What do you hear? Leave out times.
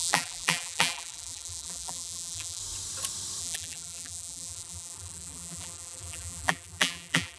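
A wedge being knocked into a length of green branch to split it.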